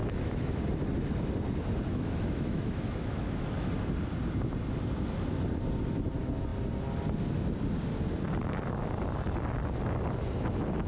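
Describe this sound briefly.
Heavy wind buffeting on the microphone of a moving motorcycle, with the bike's engine running underneath at road speed. The engine pitch shifts a little now and then with the throttle.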